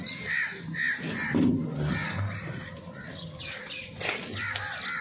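Crows cawing several times in short, harsh calls.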